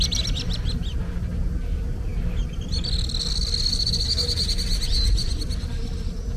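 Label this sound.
bird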